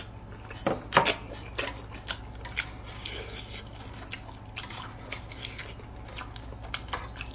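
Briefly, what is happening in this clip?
Chewing tteokbokki, chewy rice cakes in spicy sauce, close to the microphone, with scattered sharp clicks of wooden chopsticks against a bowl.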